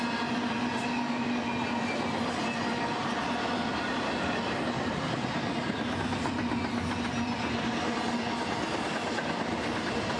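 Double-stack intermodal freight train's loaded well cars rolling past: a steady, loud rumble and clatter of steel wheels on the rails, with a faint steady tone running under it.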